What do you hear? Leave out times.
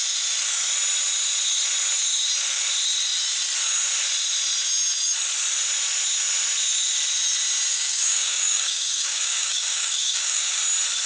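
Ozito angle grinder with a diamond brick-cutting blade cutting into a clay brick: a steady, high-pitched grinding whine that runs without a break.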